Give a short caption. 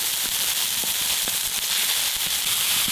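Smashed beef patties sizzling in a hot cast-iron pan: a steady hiss of frying fat with frequent small pops and crackles.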